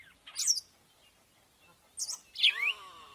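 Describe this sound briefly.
Birds chirping.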